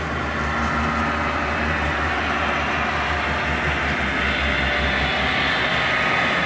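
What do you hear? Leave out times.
HO scale model diesel locomotives approaching on the track: a steady low hum with whining tones above it, slowly growing louder.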